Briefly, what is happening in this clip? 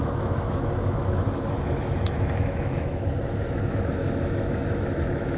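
A steady mechanical hum, like an engine or motor running at a constant speed, with one or two faint clicks.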